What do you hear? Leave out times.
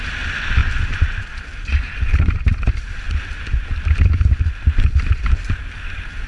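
Canyon Strive enduro mountain bike descending a rough dirt trail: a steady rush of wind and tyre noise with low rumbling, knocks and rattles from the bike over the ground.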